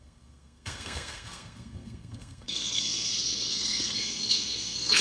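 High-pitched bird chirping that starts about two and a half seconds in, after a brief stretch of hiss.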